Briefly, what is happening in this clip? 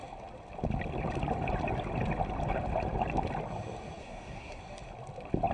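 A scuba diver breathing through a regulator underwater: the exhaled air rushes out as rumbling, gurgling bubbles.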